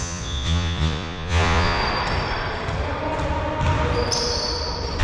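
Basketballs bouncing on an indoor court, with repeated low thuds and short high squeaks. There is one loud bang about four and a half seconds in.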